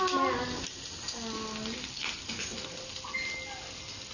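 Food sizzling on a griddle pan over a portable gas stove, a steady hiss, with quiet voices in the first two seconds.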